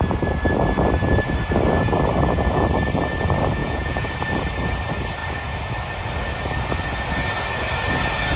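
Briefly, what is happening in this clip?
Airbus A320ceo jet engines at takeoff power during the takeoff roll: a steady high whine over a deep rumble.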